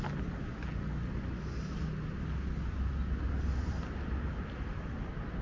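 Steady low rumble of a motor vehicle's engine in passing street traffic.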